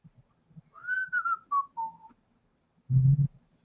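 A person whistling a few short notes that step down in pitch, followed near the end by a brief low hum.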